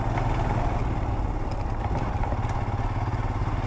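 Motorcycle engine running steadily at low riding speed, with a fast, even low pulse.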